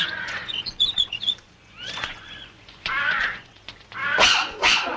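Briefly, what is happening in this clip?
Chimpanzee calling.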